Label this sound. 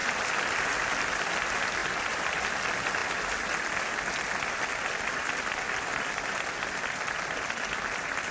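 audience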